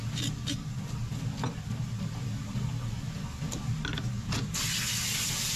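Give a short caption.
A knife cutting a sevenband grouper on a plastic cutting board, with scattered sharp clicks and taps, over a steady low machine hum.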